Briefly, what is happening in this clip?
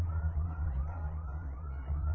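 A carnival sound-system rig blasting heavy bass.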